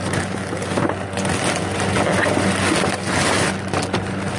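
Plastic courier pouch being pulled open and handled, with the bubble-wrapped package inside drawn out: irregular crinkling and rustling of plastic with short crackles.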